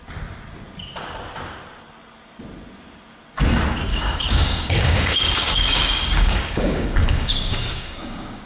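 Table tennis rally: a celluloid-type ping-pong ball clicking off rubber paddles and the table in quick succession, with players' shoes scuffing and squeaking on the court floor. A few light clicks come first, then the rally starts about three and a half seconds in and fades near the end.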